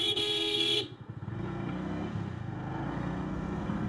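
Motorcycle horn sounding once for about a second, a loud two-pitched beep that cuts off sharply. After it the motorcycle's engine runs on steadily with road and wind noise at low riding speed.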